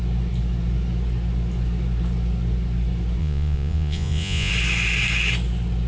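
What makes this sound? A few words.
vaping breath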